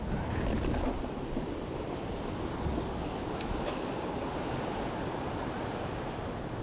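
Wind noise on the microphone of a mountain bike's camera while riding, mixed with the bike's rolling and rattling, and a louder rough rattle about half a second in.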